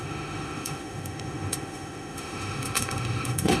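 A few short, sharp clicks of small hand tools working on an RC car battery's wire connector as its old wires are taken off; the loudest click comes near the end.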